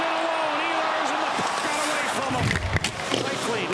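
Ice hockey game sound in an arena: a steady crowd din with sharp clacks of sticks and puck on the ice, and a heavy low thud about three-quarters of the way in.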